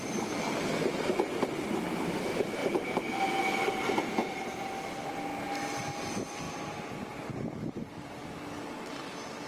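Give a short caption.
A Südostbahn Traverso, a Stadler FLIRT electric multiple unit, pulling out of a station and running past. Its electric running gives a steady high whine of several tones over the rumble of the wheels.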